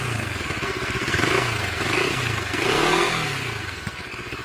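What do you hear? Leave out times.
Moto Morini Seiemmezzo's 650 cc parallel-twin engine revved with four quick throttle blips while standing still, the pitch rising and falling with each one.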